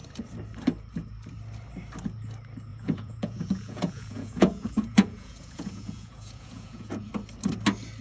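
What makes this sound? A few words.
wire connectors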